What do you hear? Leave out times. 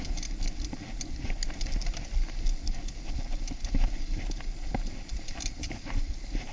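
Mountain bike ridden over a dirt singletrack: tyres on dirt and stones, with irregular sharp clicks and rattles from the bike over rough ground, and a steady low wind rumble on the microphone.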